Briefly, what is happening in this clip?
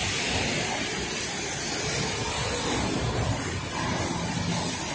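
Traffic on a rain-soaked street: tyres hissing on the wet road.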